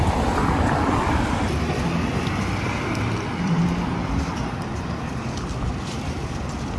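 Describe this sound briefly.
Outdoor ambience of road traffic.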